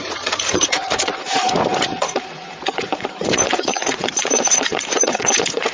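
Rapid clattering and rustling of gear on a moving body-worn camera: a fast, irregular run of clicks and knocks that grows denser about halfway through.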